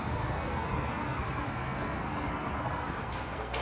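City traffic noise, a steady wash of sound without distinct events.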